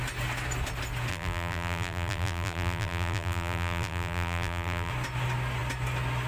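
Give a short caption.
JCB backhoe loader's diesel engine running steadily under way, heard from inside the cab as a constant low drone, with scattered light rattles.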